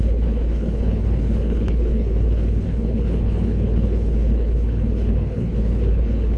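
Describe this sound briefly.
Avro Anson's twin radial piston engines running steadily: a low, even drone that doesn't change.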